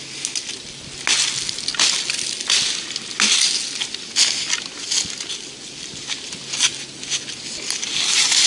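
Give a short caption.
Dry leaf litter crunching and rustling in irregular bursts as it is scraped and cleared by hand.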